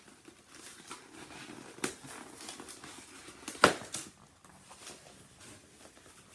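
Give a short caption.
A cardboard shipping box being opened by hand: flaps scraping and packing paper crinkling and rustling, with a few sharp knocks.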